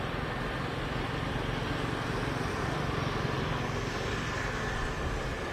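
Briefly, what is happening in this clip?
Jet engine noise from a Boeing 737 rolling away down the runway.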